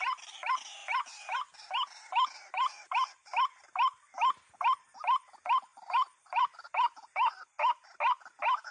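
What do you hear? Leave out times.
White-breasted waterhen calling.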